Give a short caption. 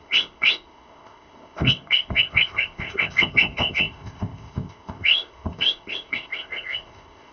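High, bird-like whistled chirps, each one rising. They come singly and in quick runs of up to about ten, with pauses between: the spirit whistling (imilozi) through which the 'boys of the spirit' are said to speak.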